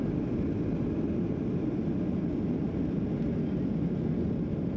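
Cabin noise of a Boeing 737-700 on its takeoff roll: its CFM56 jet engines at takeoff thrust, heard through the fuselage as a steady, loud, deep rumble.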